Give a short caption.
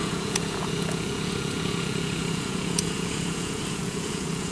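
A faint, steady low mechanical hum with a few faint ticks.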